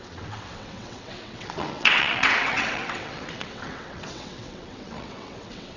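Table tennis ball bouncing with a few light, sharp clicks in a quiet hall between points, with a brief burst of noise from the hall about two seconds in that fades over a second.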